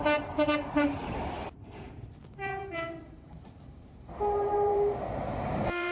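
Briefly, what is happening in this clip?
A string of passenger trains sounding their horns one after another: short two-tone blasts, each stepping between a higher and a lower note, with the rumble and running noise of the trains between them.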